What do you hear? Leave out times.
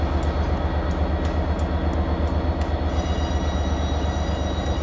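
Class 66 diesel locomotive's two-stroke V12 engine running, a steady low drone with a faint whine on top.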